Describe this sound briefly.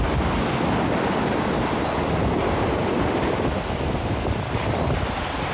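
Ocean surf on a sandy beach.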